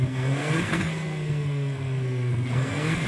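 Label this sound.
car exhaust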